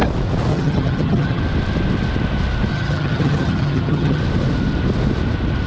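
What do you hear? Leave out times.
A car driving along a runway: a steady low rumble of engine and tyres, with wind buffeting the microphone.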